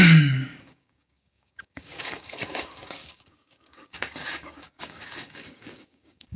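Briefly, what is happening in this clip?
Woven plastic sacks being shifted and handled, rustling and crinkling in short spells, with one sharp knock.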